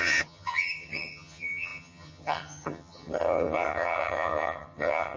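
Dog barking repeatedly at a stuffed tiger: a few high yelps first, then a run of short barks about half a second apart.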